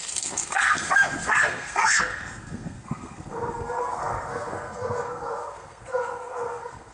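Labrador retriever barking excitedly, four sharp barks about half a second in, then whining on and off. The dog is eager for a shed antler to be thrown for it to retrieve.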